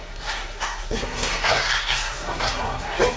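Scattered knocks and light clatter as a chest freezer is handled and shifted, over a low steady hum.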